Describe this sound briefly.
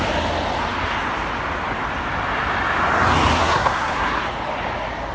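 Road traffic on a dual-carriageway ring road: steady tyre and engine noise.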